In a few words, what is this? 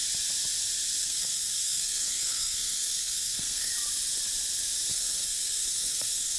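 cicadas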